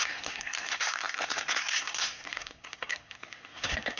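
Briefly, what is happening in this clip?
Thin clear plastic parts bags being handled, crinkled and torn open. Scattered crackles come first.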